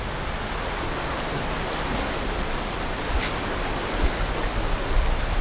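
Steady rush of churning inlet water, with uneven low rumbles of wind on the microphone, strongest about halfway through.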